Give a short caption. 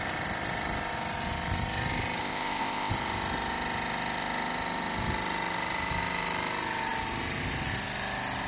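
Electric motor and hydraulic pump of a raw-earth brick press running steadily, a constant hum with an irregular low rattle underneath.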